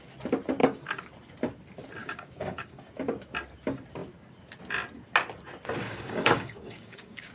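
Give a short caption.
Steady high-pitched chirring of night crickets, with irregular clicks and knocks from papaya pieces being handled in a metal bowl and set into a wooden cage tray.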